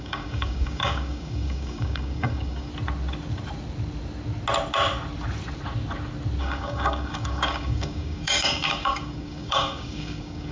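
Scattered small clicks and taps of a metal screw and hex key against the lid of a Crayfish 60 turntable as the lid is seated and its centre screw is driven in, with a few sharper knocks about four and a half and eight seconds in.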